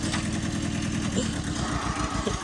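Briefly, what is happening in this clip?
Small farm tractor's engine running steadily while it pulls a rear tine cultivator through the loosened soil.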